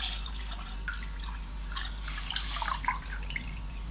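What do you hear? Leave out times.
Milk being poured into a steel pot of hot sugar syrup, splashing and gurgling in two spells.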